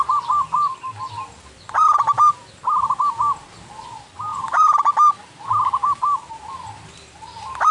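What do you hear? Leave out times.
Zebra dove (perkutut) cooing.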